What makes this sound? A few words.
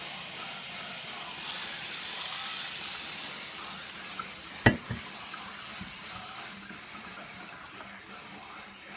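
water faucet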